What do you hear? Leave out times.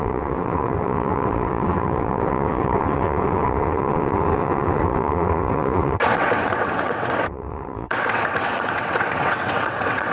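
A chamber full of senators applauding, steady dense clapping.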